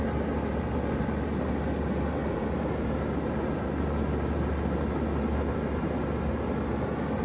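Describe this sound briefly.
2016 Bard 3-ton wall-hung heat pump running steadily in heat mode, its compressor and outdoor fan giving a constant low hum under a rush of air. Faint higher tones waver slowly up and down.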